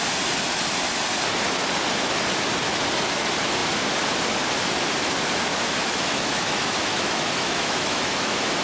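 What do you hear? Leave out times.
Waterfall: water rushing and splashing over rocks in a loud, steady roar.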